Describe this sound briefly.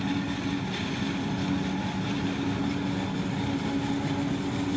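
John Deere 7750i self-propelled forage harvester running under load, chopping maize and blowing it into a trailer, with a John Deere tractor running alongside: a steady, even drone with a constant hum.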